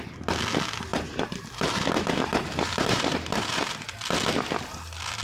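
Aerial fireworks shells bursting overhead: about a dozen sharp bangs at irregular intervals, several in quick succession.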